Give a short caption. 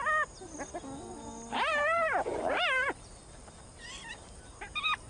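Spotted hyena cubs squealing and whining as they play-fight.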